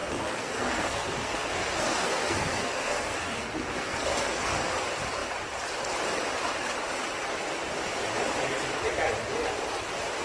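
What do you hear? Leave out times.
Lake waves lapping and splashing against riprap rocks, with wind buffeting the microphone.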